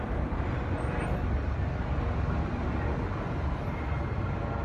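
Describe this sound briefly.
Wind buffeting the microphone over a steady outdoor rumble.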